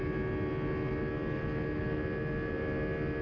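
Airbus A320 turbofan engine under climb power, heard from inside the cabin just after takeoff: a steady loud rumble with several steady tones held over it.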